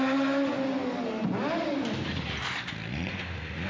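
Rally car engines revving hard as cars drive past. The engine note holds steady for about a second, then dips and rises again several times as the cars lift off and accelerate.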